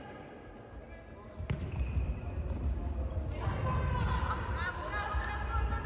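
A ball is struck once sharply about one and a half seconds in, a futsal ball in play. After it the hall gets louder, with overlapping shouting voices and a low rumble of movement.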